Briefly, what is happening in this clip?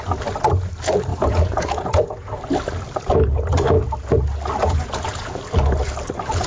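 Wind buffeting the microphone in uneven gusts aboard a small outrigger boat, with choppy water slapping against the hull and outrigger.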